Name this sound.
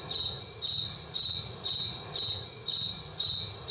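cricket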